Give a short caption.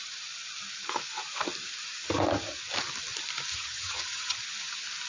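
Blended spice paste with green chillies and green tomato sizzling as it fries in a wok, stirred with a spatula that scrapes and knocks against the pan many times.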